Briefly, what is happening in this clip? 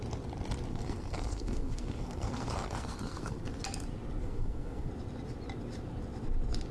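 Crinkling and rustling of a clear plastic bag handled by gloved hands, with small irregular clicks and scrapes of plastic parts.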